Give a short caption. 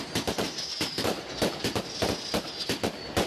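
A firework barrage fires shot after shot in quick, uneven succession, a dense run of bangs and cracks.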